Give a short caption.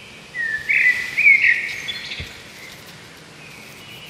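Outdoor ambience with a bird calling.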